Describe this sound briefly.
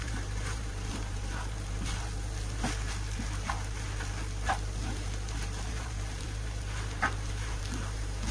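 Noodles, vegetables and shrimp sizzling in a hot wok as they are stir-fried. Frequent short clicks and scrapes of the spatula against the pan run through it.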